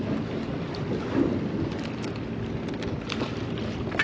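Steady wind noise on the microphone, with choppy river water washing against the hull of a small boat.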